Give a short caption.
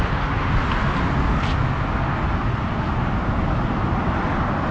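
Road traffic going by on the highway beside the roadside verge: a steady, loud rush of car tyres and engines.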